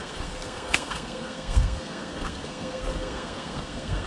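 Soft footsteps and rustling on a leaf-covered woodland trail, with a sharp click about a second in and a soft low thump near the middle.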